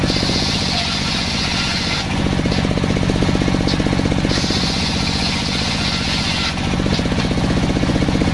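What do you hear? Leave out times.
Large sawmill circular saw ripping a big salam log lengthwise, its drive running steadily with a low hum.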